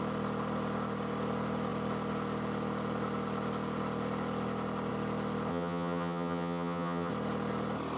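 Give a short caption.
Honda E800N generator's small OHC four-stroke engine running steadily.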